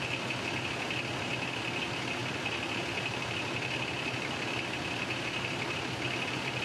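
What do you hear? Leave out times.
A Pierce fire engine running steadily at the scene, a low engine hum under a steady high whine.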